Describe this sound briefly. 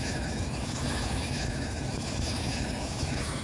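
Gas torch hissing steadily as its flame preheats the rail ends in a thermite weld mold.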